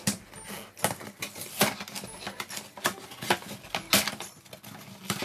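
Cardboard box being opened by hand: irregular sharp crackles and scrapes as the end flap is pried and pulled open.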